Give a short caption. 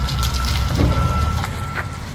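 A police SUV driving off: a steady low rumble.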